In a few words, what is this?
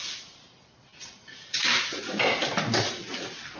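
clatter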